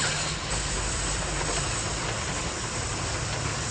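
Steady car-cabin background noise: a low rumble under a faint hiss, with no distinct events.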